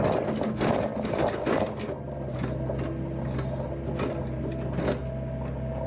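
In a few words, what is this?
excavator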